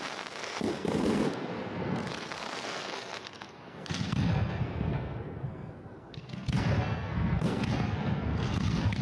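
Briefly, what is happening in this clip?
Professional aerial fireworks: shells bursting in quick succession over a continuous crackle.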